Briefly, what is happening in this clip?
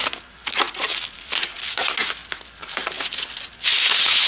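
A sheet of origami paper being folded by hand: it rustles and crinkles as it is handled, with many short sharp crackles as creases are pressed.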